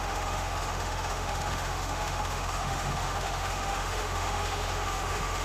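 Farm tractor's diesel engine running steadily as the tractor moves slowly forward.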